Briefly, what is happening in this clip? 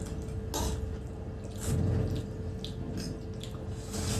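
Two people eating chow mein close to the microphone: forks clicking and scraping on plates, with wet slurping and chewing of noodles that comes in short bursts.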